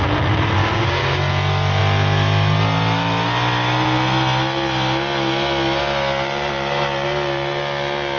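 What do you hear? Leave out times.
Super stock 4x4 pulling truck's engine running loud and steady with the truck hooked to the sled.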